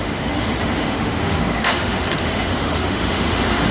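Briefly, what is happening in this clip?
Scattered sharp clicks and knocks of plastic printer panels and a screwdriver being handled while an Epson inkjet printer is taken apart, over a steady mechanical hum.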